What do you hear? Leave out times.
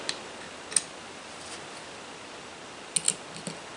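A handful of faint, sharp clicks of small M3 machine screws being dropped into the holes of an Anet A8 3D printer's acrylic back plate, and of a small screwdriver meeting and starting to turn them.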